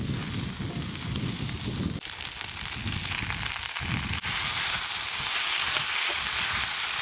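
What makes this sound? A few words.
frying food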